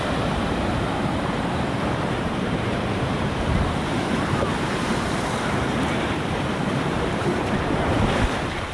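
Sea surf breaking and washing in foaming shallows, a steady rush and hiss of water, with wind buffeting the microphone.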